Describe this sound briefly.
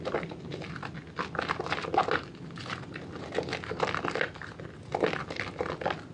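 Hands squeezing and kneading thick soap lather and a soaked sponge: a run of wet squishing and crackling of foam.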